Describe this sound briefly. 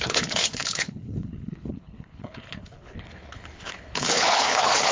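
Car tyre rolling over and crushing plastic toys on asphalt.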